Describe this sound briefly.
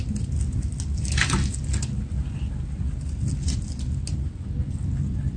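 Rabbits nibbling fresh green leaves: faint, scattered crisp clicks of chewing and leaves being pulled.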